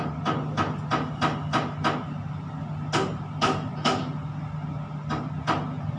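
A run of short, sharp knocks, about three a second, then a few louder, more widely spaced ones about halfway through and two more near the end, over a steady low hum inside a tower crane's operator cab.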